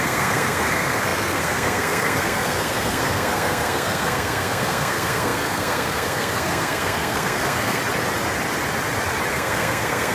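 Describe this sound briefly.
Steady rush of water from an approaching flash-flood front coming down a dry riverbed.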